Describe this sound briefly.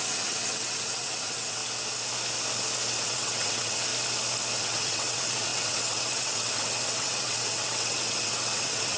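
Top-loading washing machine filling, water rushing into the drum over a steady low hum.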